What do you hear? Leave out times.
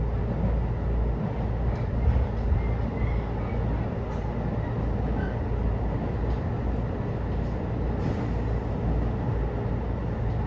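Running noise heard inside an Aonami Line 1000-series electric train car while it travels between stations: a steady low rumble of wheels on track.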